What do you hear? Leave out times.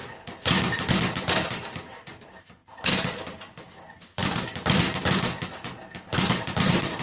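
Speed bag being punched, the bag knocking rapidly against its rebound platform in fast rattling runs.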